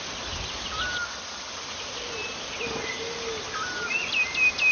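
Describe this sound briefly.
Rainforest birds chirping and calling over a steady hiss.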